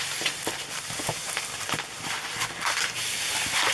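Light rustling with scattered soft clicks as a rolled diamond painting canvas and its plastic cover film are handled and smoothed flat by hand.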